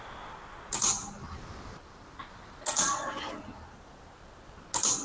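Three sharp clicks about two seconds apart, each a quick double snap with a short tail, from someone working a computer.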